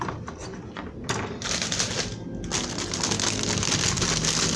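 Clear plastic bag crinkling and rustling as a bagged sheet of plastic model-kit runners is picked up and handled, with light clicks of the plastic parts. It starts as a few scattered clicks and turns into continuous crinkling from about halfway through.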